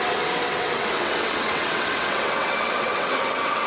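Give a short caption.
Plate rolling machine running: a steady mechanical drone with a few faint whines that come and go.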